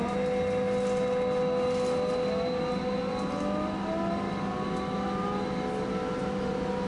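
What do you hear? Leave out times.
AEG/MAN/Siemens DT1 U-Bahn train's three-phase AC traction drive: a steady hum.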